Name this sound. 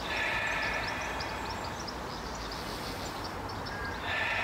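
breathing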